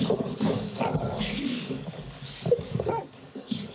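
A dog making a few short whines amid scuffling movement as it is handled.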